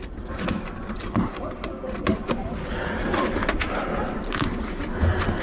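Hand cutters snipping through the tape and insulation wrapped around an air conditioner's refrigerant pipes: about six sharp snips at irregular intervals, with rustling of the torn wrapping from about halfway through.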